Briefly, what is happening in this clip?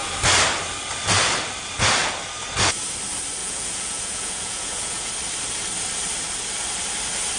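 The steam-driven air compressor (air pump) of a C11 steam locomotive working over a steady hiss of steam.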